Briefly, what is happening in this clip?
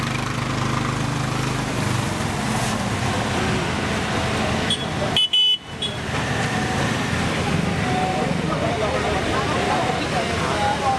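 Busy roadside: people talking over a steady engine hum.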